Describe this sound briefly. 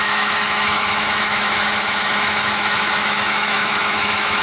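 Ryobi P2102 cordless 18-volt leaf blower, converted into a bee vacuum with a hose and 5-gallon pail, running steadily as its nozzle draws bees off a concrete block. It makes an even rush of air over a steady low motor hum.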